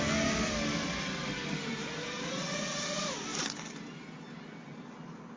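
Quadcopter's electric motors whirring at low speed with a wavering pitch, then winding down and stopping about three seconds in, followed by a sharp click; faint wind noise after.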